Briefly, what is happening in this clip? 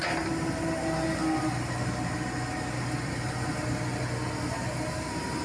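Komatsu PC70 hydraulic excavator's diesel engine running steadily under digging load.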